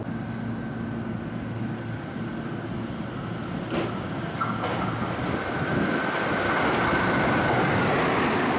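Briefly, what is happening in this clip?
JR West rapid-service electric train passing through the station at speed without stopping.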